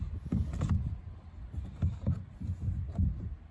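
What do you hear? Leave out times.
Irregular dull thumps and scuffs of a child's sandals and hands against a plastic playground climbing wall and its holds, about a dozen knocks at an uneven pace.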